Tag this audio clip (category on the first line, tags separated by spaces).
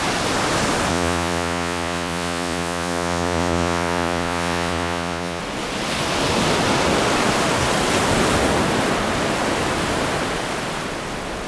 Soundscapes > Nature
Sea Sea-Water-Wave Water Wave